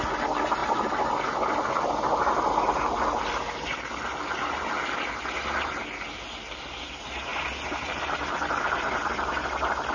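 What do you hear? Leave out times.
CNC plasma cutter's arc cutting metal.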